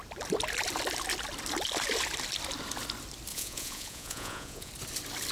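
A small, lively trout splashing at the water's edge as it is landed, with water trickling and dripping: irregular small splashes and clicks, some louder around a half to one and a half seconds in.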